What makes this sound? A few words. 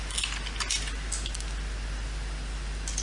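keyboard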